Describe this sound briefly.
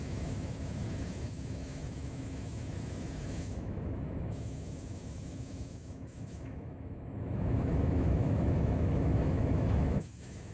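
Compressed-air gravity-feed spray gun hissing as it sprays paint, the air cutting off briefly several times as the trigger is released. Underneath runs the steady drone of the spray booth's ventilation.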